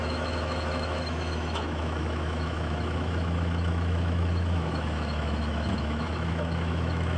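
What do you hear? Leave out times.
John Deere 6200 tractor's four-cylinder diesel engine running steadily in place while the front loader is raised and lowered.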